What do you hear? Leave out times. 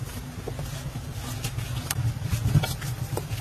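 Scattered light taps, scuffs and knocks of a barefoot person moving about and climbing on packed earth and mud walls, over a steady low rumble.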